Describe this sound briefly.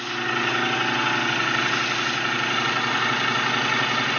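The inside cylinders and valve gear of a 16 mm scale Hunslet 0-4-0 saddle tank model locomotive, running fast and unloaded on compressed air.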